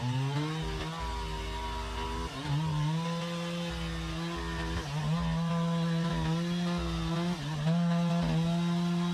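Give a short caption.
Chainsaw engine running at high speed under load, cutting through a large log.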